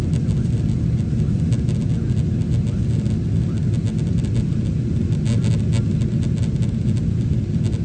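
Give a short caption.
Boeing 777-300ER cabin noise during the climb after takeoff: a steady, deep rumble of the GE90 engines at climb thrust mixed with rushing air, heard from inside the passenger cabin by the wing.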